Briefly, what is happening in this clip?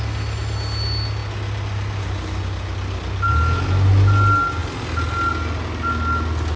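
Heavy diesel construction machinery runs with a steady low rumble.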